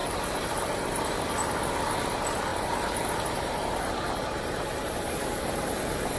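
Steady rushing noise of wind buffeting a moving camera's microphone, with tyres rolling on an asphalt bike path.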